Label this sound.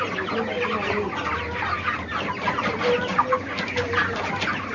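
chickens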